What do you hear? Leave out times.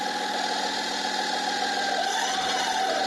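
Steady electric whine of the BA-1 autonomous underwater vehicle's thruster motors, wavering slightly in pitch.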